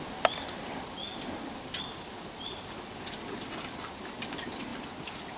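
A quiet night with a few sharp clicks, the loudest about half a second in, from raccoons feeding on a wooden deck. Faint short high chirps repeat about every 0.7 s through the first three seconds.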